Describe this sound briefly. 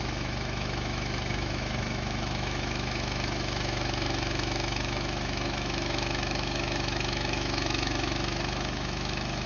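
Woodland Mills HM130Max portable bandsaw mill sawing through a log: its small gasoline engine runs steadily under load while the band blade cuts.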